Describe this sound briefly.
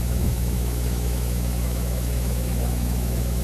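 Steady low electrical mains hum with a faint hiss behind it.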